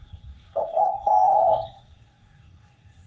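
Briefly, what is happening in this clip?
Spotted dove (derkuku) cooing over and over.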